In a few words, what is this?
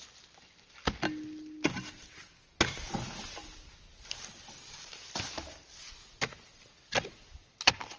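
hoe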